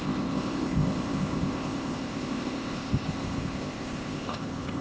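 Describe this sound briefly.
Handheld electric hair dryer blowing steadily.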